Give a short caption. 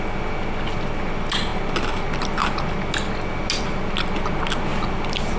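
A handful of light, sharp plastic clicks and taps: the purple plastic cup and spoon of a Cadbury Dairy Milk Lickables being handled. The clicks are irregular.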